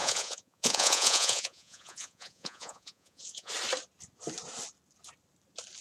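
Wrapping paper being handled, crinkling and rustling in several separate bursts, the loudest about a second in.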